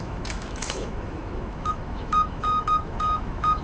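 Keypad beeps from a handheld phone as a number is keyed in: about seven short beeps, all at the same pitch and unevenly spaced, starting about halfway through. A faint click comes before them.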